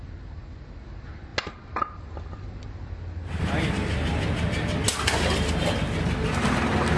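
A kukri blade chops a standing wooden block with two sharp knocks under half a second apart, about a second in. About halfway through, a louder, steady noisy background with scattered clicks takes over.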